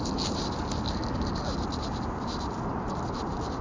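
Steady outdoor background noise with faint irregular footsteps and rustle from walking on a paved path, and one short Canada goose honk right at the start.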